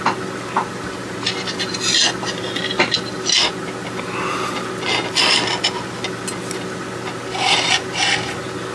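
Small handling noises as a bench power-supply lead is fitted to a bare phone motherboard on a tabletop: a few short scrapes and rustles, and one sharp click a little under three and a half seconds in.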